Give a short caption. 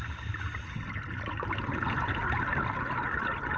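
Scuba regulator breathing underwater.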